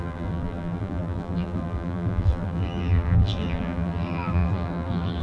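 Sparrows giving a few scattered chirps at a feeder over a steady low background rumble, with two brief low bumps about halfway through.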